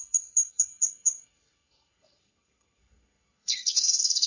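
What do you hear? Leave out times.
Female cucak kinoi (leafbird) calling.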